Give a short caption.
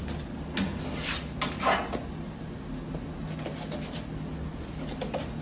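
A puppy's paws scratching and scrabbling against a painted wall.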